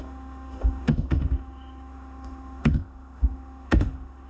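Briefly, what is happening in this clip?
Scattered computer keyboard keystrokes and mouse clicks, a few of them heavy thuds, over a steady electrical hum.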